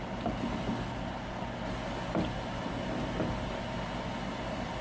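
A sharp click about halfway through and a couple of fainter taps, from a speaker-wire spade connector being pushed onto the terminal of a car-audio speaker. A steady background hum runs under it.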